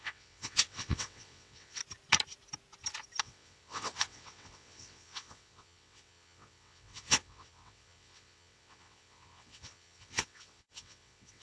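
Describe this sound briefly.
Marker pen and steel ruler handled on paper while lines are drawn: scattered light taps and clicks with soft rustling.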